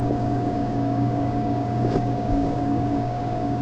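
Steady hum with a constant mid-pitched tone over it, and a couple of faint clicks.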